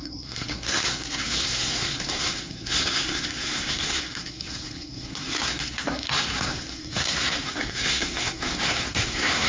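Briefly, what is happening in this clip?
Bubble-wrap packaging crinkling and rustling as it is handled and pulled open.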